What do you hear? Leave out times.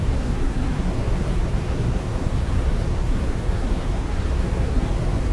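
Steady brown noise: a deep, even hiss with most of its weight in the low end.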